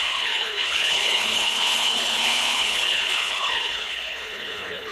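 Jakmister 600 W electric handheld air blower running at full speed, a loud rushing whine with a steady high tone, its pitch rising and falling twice. It drops away just before the end.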